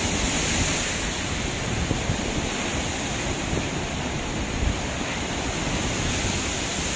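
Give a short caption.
Heavy typhoon surf crashing against and over a concrete pier, with strong gusting wind buffeting the microphone.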